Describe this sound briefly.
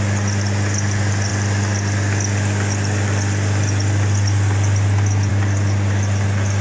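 Electric atta chakki (stone flour mill) running steadily: a deep hum with a faint high whine over it.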